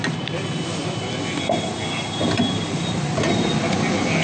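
A few light knocks and clicks as a wheel is handled and offered up onto an e-rickshaw's rear hub studs, over a steady low background hum.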